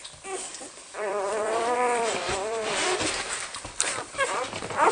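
Young Australian Shepherd puppy crying: one long whine of about two seconds that rises and falls, then a few short squeaks near the end.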